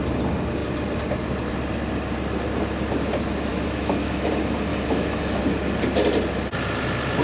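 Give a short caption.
Caterpillar D6 bulldozer's diesel engine running steadily while the dozer is driven onto a lowboy trailer, with four short, sharp metallic noises from its steel tracks and blade on the trailer deck, two of them close together.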